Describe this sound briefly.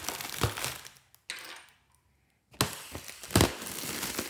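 Plastic packet crinkling and crackling as it is squeezed and handled.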